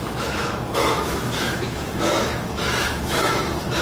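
A man breathing hard in quick, forceful gasps, several a second, from the exertion of squatting a pair of 50-pound dumbbells.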